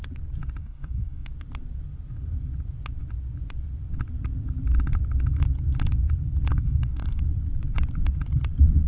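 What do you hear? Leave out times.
Porsche Macan driving slowly over a bumpy sandy dirt track, heard inside the cabin.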